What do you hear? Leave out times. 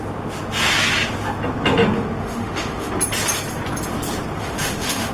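Handling noises from items on a bed and desk.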